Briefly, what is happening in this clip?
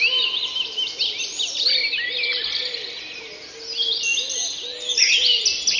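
Several songbirds singing at once in a forest, a dense chorus of chirps, quick trills and rapidly repeated high phrases that swells and fades in waves.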